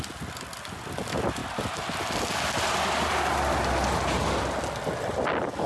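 Wind rushing and buffeting over the microphone of a rider cycling at speed, with a vehicle passing by: a rumbling swell that rises to its loudest about halfway through and fades.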